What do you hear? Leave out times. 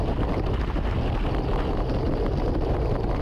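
Wind buffeting a camera microphone during a mountain-bike ride, a loud, steady low rumble with rolling-tyre and trail noise underneath.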